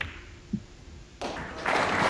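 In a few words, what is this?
crowd applause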